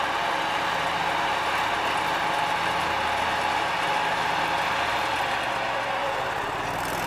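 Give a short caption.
Scag Turf Tiger zero-turn mower running steadily, its engine and spinning cutting-deck blades together.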